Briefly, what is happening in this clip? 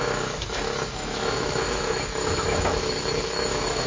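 Jackhammer hammering loud and continuously.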